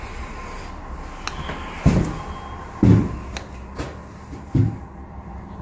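Three dull thumps, the loudest about two and a half seconds in, with a few light clicks between them, as someone moves around a room.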